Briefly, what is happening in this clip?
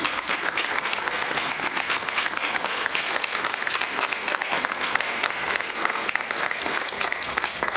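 Audience applause.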